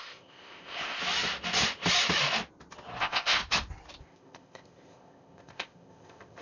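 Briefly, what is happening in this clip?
Orange Black & Decker corded electric drill boring into old wood in about six runs, its motor whine rising as it spins up each time.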